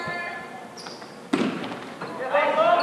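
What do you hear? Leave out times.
A volleyball being bounced and struck in a gymnasium.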